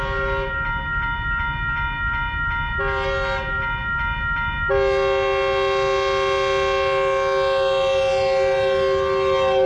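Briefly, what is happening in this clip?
Metrolink commuter train's horn sounding the grade-crossing signal.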